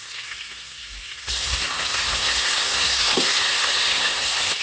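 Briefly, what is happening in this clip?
Whole quails sizzling as they fry in a wide black pan, with a wooden spatula scraping and tapping against the pan as they are turned.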